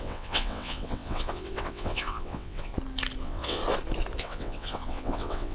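Close-miked mukbang eating of a soft mousse cake: a metal spoon scoops the mousse, then comes wet chewing with many quick, irregular mouth clicks and smacks.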